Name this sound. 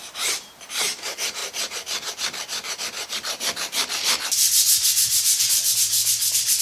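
sanding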